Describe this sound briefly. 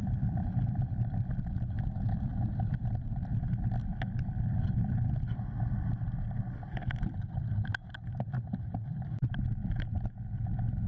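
Riding noise of a mountain bike heard from a camera mounted on the bike: a loud, steady rumble of wind buffeting and knobby tyres rolling over mud and wet leaves.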